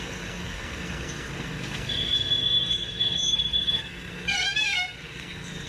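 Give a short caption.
Steady machinery engine rumble of a crane lift.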